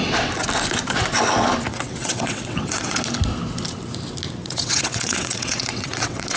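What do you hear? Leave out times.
Plastic bag crinkling and being torn open by hand, in irregular crackles and rustles.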